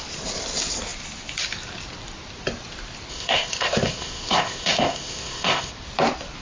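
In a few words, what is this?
tweezers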